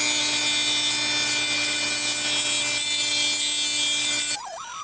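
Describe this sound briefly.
Handheld high-speed rotary tool with a thin bit cutting slots in the wooden bridge and nut of a homemade electric oud.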